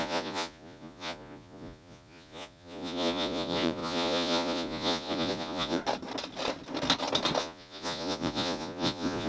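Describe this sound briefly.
Hand ratchet clicking rapidly as bolts are run in and tightened, in several runs with short pauses between.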